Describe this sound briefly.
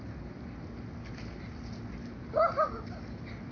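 A child's short shouts and whoops.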